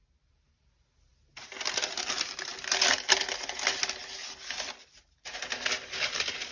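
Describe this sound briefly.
Thin white wrapping paper crinkling and rustling as gloved hands fold it over in a cardboard shoebox.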